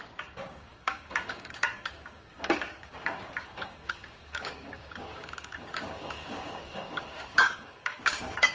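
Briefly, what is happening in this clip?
3/8-inch drive ratchet turning a 14 mm socket on a flexplate bolt, its pawl clicking in quick runs as the handle is swung back, with sharp clinks of steel tools against the flexplate at irregular intervals.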